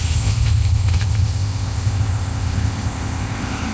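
Fingers picking at a dry, diseased cotton boll, giving a faint crackle or two, over a steady low rumble and a thin, steady high whine.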